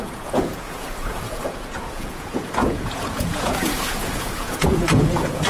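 River water rushing around a drift boat, with wind buffeting the microphone, and a few sharp clicks near the end.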